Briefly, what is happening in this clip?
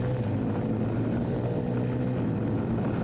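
Husqvarna Norden 901's 889 cc parallel-twin engine running steadily while the bike cruises on the road, its note holding nearly constant. The exhaust is subdued, tuned civilised rather than loud.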